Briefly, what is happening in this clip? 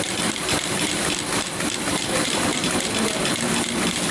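Automatic screw-making machines running at speed: a rapid, even metallic clatter of repeated strokes as screw blanks are fed along the rail and formed.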